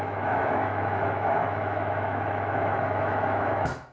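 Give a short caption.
1936 RCA C8-20 tube radio console's loudspeaker giving out loud static and hiss as its tuning knob is turned, with a steady low hum underneath.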